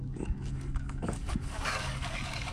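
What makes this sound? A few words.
breathing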